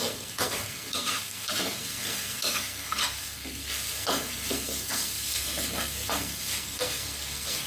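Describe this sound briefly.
Rice vermicelli stir-frying in a wok: a steady sizzle, with a spatula scraping and knocking against the pan in irregular strokes as the noodles are tossed.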